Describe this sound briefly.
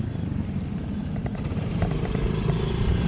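Wind rumbling on the microphone of a bike-mounted action camera while cycling, with tyre noise on asphalt and small rattles and clicks from the bicycle.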